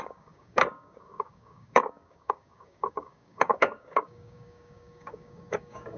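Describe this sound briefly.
Metal tools clinking and tapping irregularly, with short rings.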